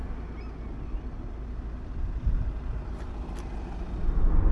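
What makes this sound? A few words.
van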